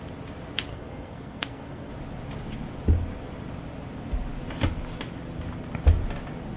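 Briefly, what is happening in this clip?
Scattered sharp clicks and taps of a plastic prying pick working at the edge of a Samsung Galaxy S22 Ultra's adhesive-sealed glass back cover, trying to pry it loose.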